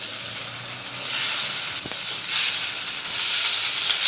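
Chicken mince rolls sizzling as they shallow-fry in a little oil in a pan, the sizzle growing louder from about halfway, with a metal spatula scraping and turning them in the pan.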